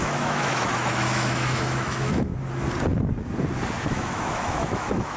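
Road traffic noise with a vehicle engine running in a steady hum; about halfway through the traffic wash drops away and uneven gusts of wind buffet the microphone.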